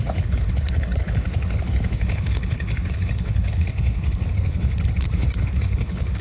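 Wood campfire crackling, with several sharp pops, the clearest about five seconds in, over a steady low rumble.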